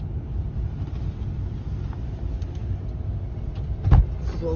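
Steady low rumble of a car heard from inside the cabin, with one loud thump about four seconds in and a voice starting just after it.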